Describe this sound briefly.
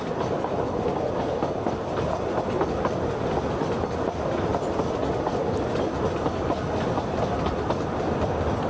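Narrow-gauge steam railway train running along the track: a steady rumble with fine, continuous wheel clatter.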